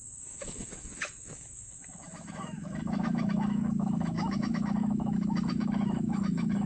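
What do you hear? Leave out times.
White-breasted waterhen calling.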